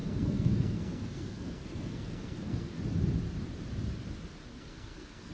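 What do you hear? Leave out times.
Thunderstorm: thunder rumbling over steady rain.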